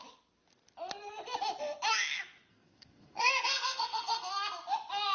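A baby laughing hard in three long bouts of high-pitched laughter, with short pauses between them.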